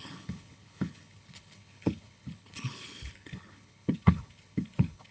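Soldering iron tip pressing, tapping and scraping against a plastic bumper as a plastic filler strip is melted into it: scattered light clicks and knocks, coming closer together near the end.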